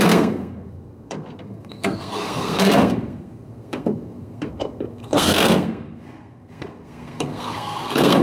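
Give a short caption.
A power drill with a socket on an extension running down the screws of a tailgate's inner cover panel one at a time.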